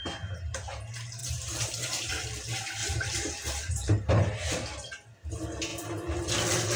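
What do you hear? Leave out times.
Kitchen tap water running and splashing into a plastic basin as dishes and a plastic flask are rinsed by hand.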